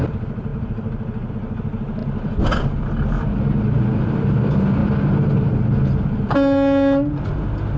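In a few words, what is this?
vehicle horn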